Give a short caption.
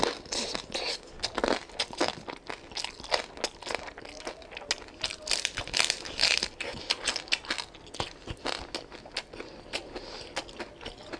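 Close-up eating of crispy pata, deep-fried pork knuckle: crispy skin crunching and crackling under the teeth, with chewing in between.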